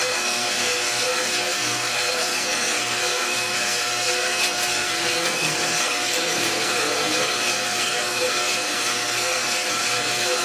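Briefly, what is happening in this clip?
iRoaster 600 coffee roaster running mid-roast: a steady whir of the drum and fan with a constant hum, and the dry rustle of coffee beans tumbling in the drum.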